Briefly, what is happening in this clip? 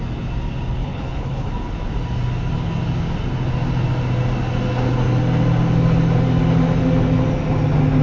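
DF200 diesel-electric locomotive hauling a container freight train past with a steady rumble of wheels on rail.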